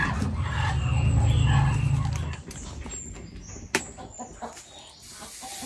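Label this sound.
chicken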